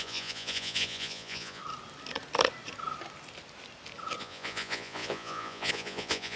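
A knife scraping the scales off a large tuna's skin: an irregular run of short scratchy clicks, a few of them louder.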